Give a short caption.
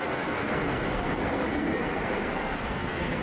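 A train passing by.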